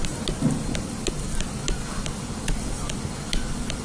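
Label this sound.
stylus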